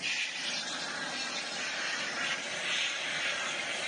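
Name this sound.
aircraft engine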